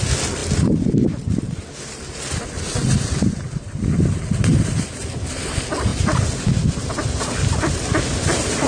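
Mallard ducks calling softly on and off, in short irregular bursts.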